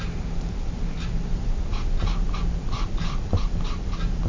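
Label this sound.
paintbrush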